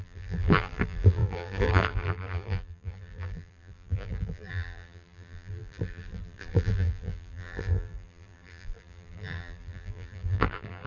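Irregular knocks, clunks and scrapes from a KTM 450 XC-F dirt bike being manhandled over rocks, over a low rumble.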